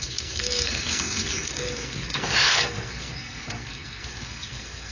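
Bratwursts and dripping fat sizzling on the grate of a hot charcoal grill, with a couple of sharp clicks of metal tongs near the start and a louder burst of hiss about halfway through.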